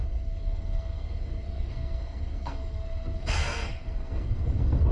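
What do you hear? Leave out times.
Electric commuter train heard from inside its cab while stopped and starting to pull away.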